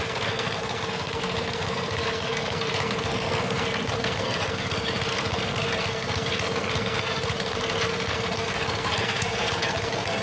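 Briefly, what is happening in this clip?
Scoop scraping and knocking on a steel tile mould: a few sharp clicks over a low hum.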